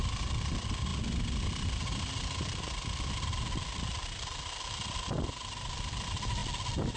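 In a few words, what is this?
zip line trolley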